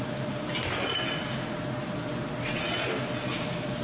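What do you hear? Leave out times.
Metal spatula scraping and tapping against a small cast iron skillet while folding eggs, a dozen or so short scrapes and clinks scattered through.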